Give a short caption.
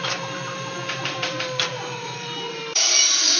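Wood planer running with a steady motor whine.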